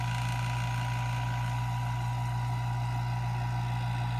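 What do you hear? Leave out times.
Electric vacuum pump running steadily, pulling vacuum on a filter flask for vacuum filtration: a constant low hum with a thin steady whine above it.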